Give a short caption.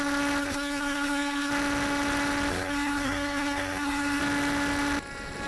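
Electric motor and propeller of a Skywalker FPV foam plane running at a steady high pitch, heard close-up from beside the fuselage.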